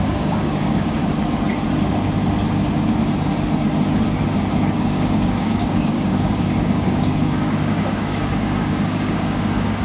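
A steady low mechanical hum with a faint hiss underneath, unchanging throughout.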